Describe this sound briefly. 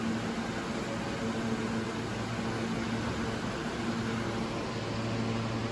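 Steady hum of air-handling machinery, such as fans or air conditioning.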